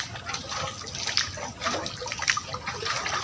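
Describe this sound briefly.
Water sloshing and splashing irregularly as a person wades through a shallow pond.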